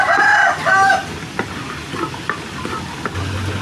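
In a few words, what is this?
rooster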